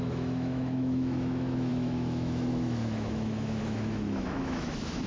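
Jet ski engine running at speed over choppy water, a steady drone with wind and water rushing past. Its pitch dips slightly about three seconds in as the throttle eases.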